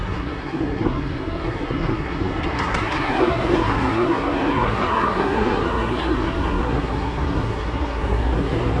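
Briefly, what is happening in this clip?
Riding noise from a mountain bike on a paved city bike lane: a steady rush of wind and tyres rolling on pavement, with car traffic passing on the road alongside.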